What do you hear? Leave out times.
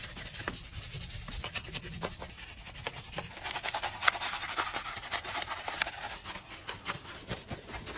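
Wet scrubbing on a soapy car: a wash mitt rubbing over the wing mirror.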